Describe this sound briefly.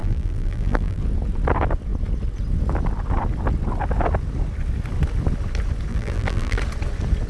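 Wind rumbling on the camera microphone while a Specialized Rockhopper Comp 29 mountain bike rolls over a dirt singletrack. Frequent short clicks and rattles come from the bike as it goes over bumps in the trail.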